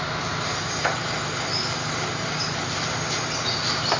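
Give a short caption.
Sprayer pump running steadily with a constant hum and hiss as termiticide is forced through a hose to an injection rod pushed into the soil for a subterranean termite ground treatment, with a few faint ticks.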